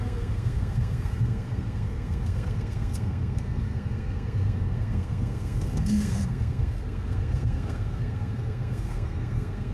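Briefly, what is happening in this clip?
Steady low rumble of motor-vehicle traffic.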